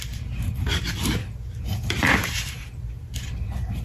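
Knife slicing through soft canned hearts of palm against a paper plate: a few faint, soft cuts, the clearest about two seconds in.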